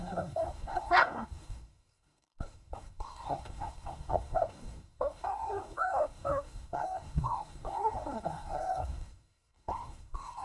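A litter of four-week-old German Shepherd puppies whining in many short, high cries, one after another. A single louder, sharp sound stands out about a second in.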